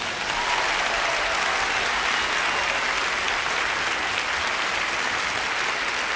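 Large audience applauding steadily, the clapping easing off slightly near the end.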